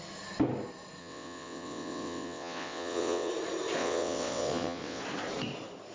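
Electric submersible drainage pumps running at the bottom of a nearly empty flood-testing tank, with a steady whine and water noise that grows louder in the middle. A sharp knock comes about half a second in.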